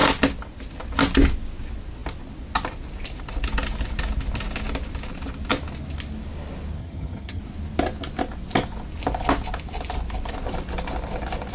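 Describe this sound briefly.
Irregular small clicks and taps of a precision screwdriver turning out screws from a plastic laptop bottom panel.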